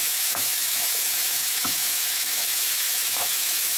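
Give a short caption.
Chicken liver, gizzard and chopped onion, tomato, capsicum, ginger and garlic sizzling in oil in a non-stick pan, stirred with a wooden spatula.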